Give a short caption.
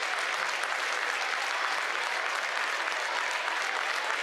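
Crowd applauding steadily and without a break, with some voices mixed in.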